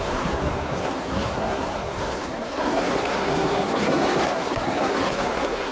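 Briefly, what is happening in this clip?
Flowing water of a shallow, rocky river.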